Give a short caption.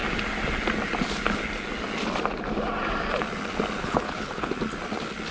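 Mountain bike riding fast down a rough enduro trail: tyres crunching over dirt and rocks, with the bike rattling and knocking constantly.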